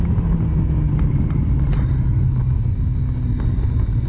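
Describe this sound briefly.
Triumph Street Triple's inline three-cylinder engine heard from on board while riding, its revs rising and falling again and again as it accelerates out of corners and eases off into them.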